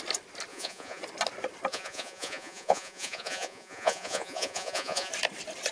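A spatula spreading thick cake batter over baking paper in a springform pan: many short, irregular scrapes and clicks of the blade against the batter and the pan.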